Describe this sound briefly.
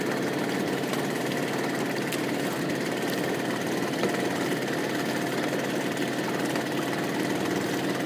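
A small boat's engine running steadily as the boat travels across the water, an even drone that holds its pitch throughout.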